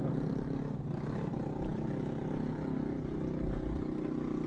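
An engine runs steadily at low speed, a constant motor drone whose pitch wavers slightly in the first couple of seconds.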